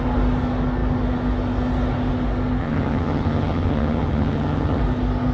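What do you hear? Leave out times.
Steady background noise track, weighted toward the low end, with a constant low hum and no changes or distinct events.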